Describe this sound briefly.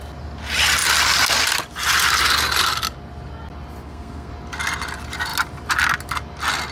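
Plastic toy cars handled on a concrete floor.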